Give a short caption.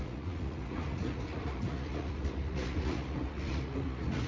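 Passenger coaches of an express train rolling past a platform, with a steady low rumble.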